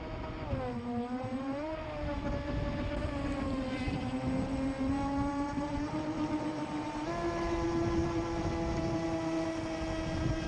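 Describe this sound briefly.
AquaCraft MiniMono RC speedboat's electric motor whining at speed, heard from on the boat itself, over a rush of water against the hull.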